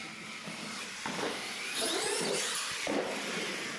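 Radio-controlled monster truck's motor and drivetrain whining as it drives, the whine rising in pitch about two seconds in, with a couple of sharp knocks.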